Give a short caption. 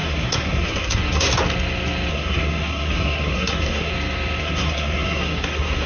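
Steel tow chains clinking and rattling as they are handled on a wrecker's wheel-lift.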